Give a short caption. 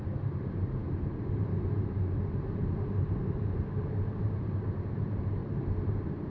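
Steady rush of airflow around an LS4 glider's cockpit and canopy in gliding flight, with no engine.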